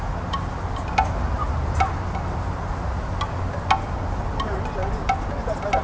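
Urban outdoor ambience: a steady low rumble under sharp, irregular clinks that ring briefly, about two a second.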